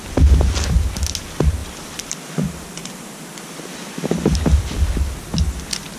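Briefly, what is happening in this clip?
Dry twigs snapping and pine branches rustling as small dead twigs are broken off for a tinder bundle: scattered sharp cracks and clicks at an irregular pace.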